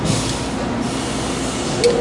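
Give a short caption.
Metal parts knocking together.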